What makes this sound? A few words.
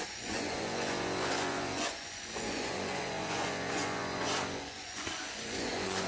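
motor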